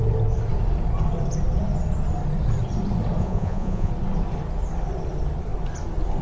Ilciukai, Lithuania, the bridge
metallic/wooden bridge through river Sventoji. recorded with omni mics for soundcape and LOM geophone on bridge construction
Utenos apskritis, Lietuva, 5 April, 16:55